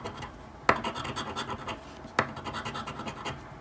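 A coin scraping the silver coating off a paper lottery scratch-off ticket in quick, repeated strokes, with three sharper scrapes: about a second in, near the middle and near the end.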